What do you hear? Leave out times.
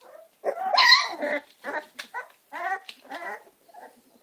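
American Staffordshire terrier puppies yelping and whining.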